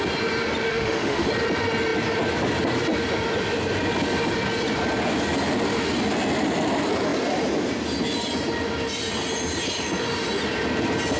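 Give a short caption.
Freight train of covered hopper cars rolling past at close range: steady rumble of steel wheels on rail with clickety-clack over the rail joints. High wheel squeal comes and goes over it.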